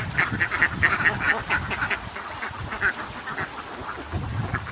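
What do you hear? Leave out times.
A large flock of domestic ducks quacking: a steady chatter of many short, overlapping calls.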